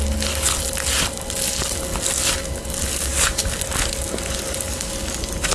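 Cloud slime being squeezed and pulled apart in the hands, still stiff and crumbly before it warms up: faint, irregular soft crackling and tearing.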